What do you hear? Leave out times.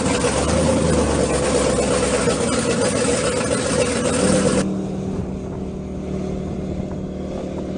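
Jet boat with a Berkeley jet pump running on a river, the pump's water circulation and wind louder than the engine.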